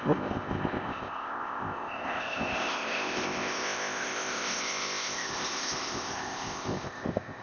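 Boeing 777-300ER's twin GE90-115B turbofans at takeoff thrust during the runway roll: loud rushing jet noise with a high whine, growing louder about two seconds in as the aircraft passes.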